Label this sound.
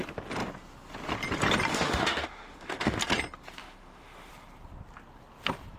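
scrap metal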